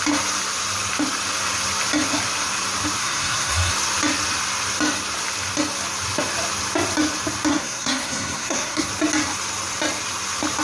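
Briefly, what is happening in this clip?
Marinated chicken pieces sizzling in hot oil in a wok, with a steel spoon scraping and knocking against the bowl and pan as the chicken goes in and is stirred.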